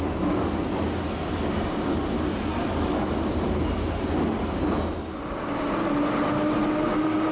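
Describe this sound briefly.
Ezh3 metro car running on the rails.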